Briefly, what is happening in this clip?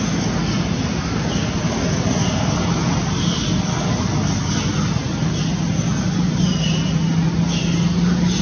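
A steady low motor hum over a continuous wash of outdoor noise. Short high rising-and-falling calls repeat throughout.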